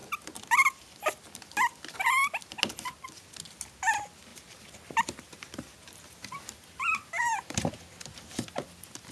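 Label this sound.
puppy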